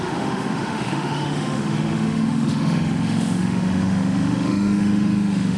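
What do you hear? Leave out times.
A motor vehicle's engine passes close by over steady road-traffic noise.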